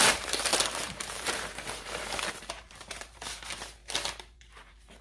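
Tallow-soaked pink butcher paper and aluminium foil crinkling and rustling as a brisket is wrapped by hand, loudest at the start and settling to softer, scattered crinkles after about four seconds.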